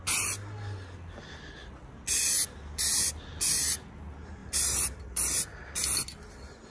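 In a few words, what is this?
spray can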